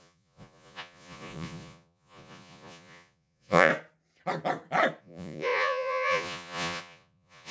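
A dog barks a few short times, then gives one drawn-out, wavering howl. Before that there are a few seconds of cardboard and packing rustling.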